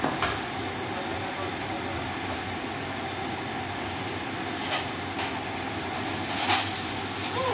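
Steady whirring machine noise with a low mains hum, broken by a few sharp knocks as a metal workpiece is handled on the workbench; an arc-welding electrode strikes up right at the end.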